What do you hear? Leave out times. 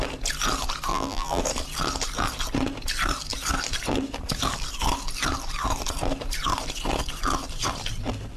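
Hard, clear ice cubes being bitten and chewed: a continuous, rapid run of sharp crunches.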